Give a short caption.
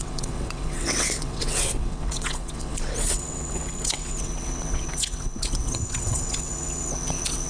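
Close-miked eating sounds of a sticky black rice cake: chewing, biting and wet mouth clicks and smacks repeating throughout. A steady low hum and a faint high-pitched whine run underneath.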